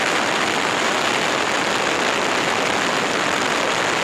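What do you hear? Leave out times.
Steady rushing noise of a helicopter heard from on board.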